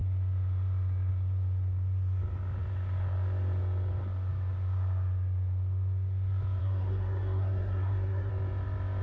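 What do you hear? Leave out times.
Tohatsu 9.8 hp four-stroke outboard running steadily at planing speed, its low engine note mixed with the rush of wind and water.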